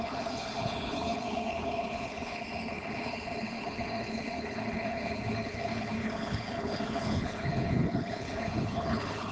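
Peppercorn A1 Pacific steam locomotive 60163 'Tornado' drifting slowly into the platform. A steady hiss of escaping steam runs through it, with a faint steady tone.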